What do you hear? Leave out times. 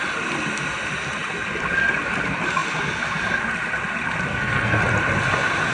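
Underwater sound through a camera housing: a steady high whine of boat engines carried through the water, over an even hiss.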